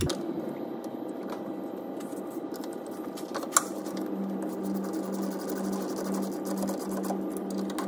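Hand socket ratchet clicking in a steady rapid run as the brake caliper slider bolts are wound in, with one sharp metallic click a little over three seconds in.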